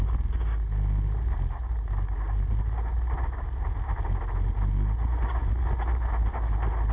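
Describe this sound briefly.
ATV engine running under way, a loud low drone whose note rises and falls with the throttle, heard close up from a camera mounted on the quad's rack.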